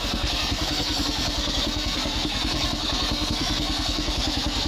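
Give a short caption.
The engine of a mobile circular sawmill running steadily with an even pulse, driving the belt-driven circular saw blade as it rips old coconut-palm timber into beams.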